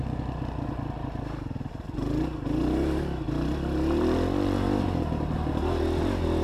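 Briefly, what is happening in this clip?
Honda 230 dirt bike's single-cylinder four-stroke engine running under load on a trail ride. The revs rise and fall as the throttle is worked.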